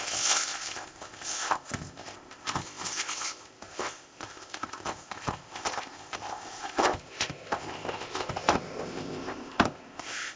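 Plastic shrink wrap crinkling as a wrapped trading-card box is opened and handled, with the smaller wrapped card boxes inside knocking and sliding on a hard tabletop in many short clicks and taps.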